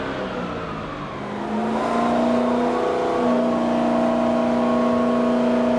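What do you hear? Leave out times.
Twin-turbo C7 Corvette V8 running on a hub dyno through repeated tuning pulls.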